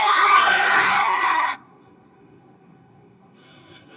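A man's long scream of grief turning to rage, held at one pitch for about two seconds and then cut off sharply. Near silence follows, with a faint murmur near the end.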